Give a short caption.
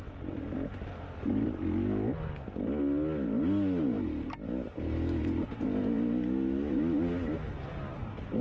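KTM 300 XC TPI single-cylinder two-stroke dirt bike engine revving up and down over and over on technical trail riding, with several sharp knocks.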